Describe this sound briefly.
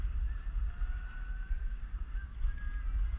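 Skis sliding and carving over groomed snow with a steady scraping hiss, under a gusting wind rumble on the action camera's microphone from the downhill speed.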